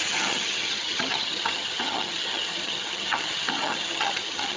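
Chopped onions sizzling steadily in hot oil in a kadai while a metal slotted ladle stirs them, with scattered taps and scrapes of the ladle against the pan. The onions are being fried until brown.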